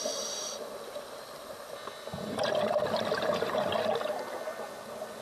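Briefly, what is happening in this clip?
Scuba diver breathing through a regulator underwater.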